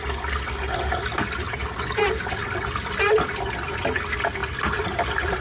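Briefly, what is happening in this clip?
Water trickling and splashing out of an opened hot tub pump as the tub drains, with a few small knocks as a hand works inside the pump's intake.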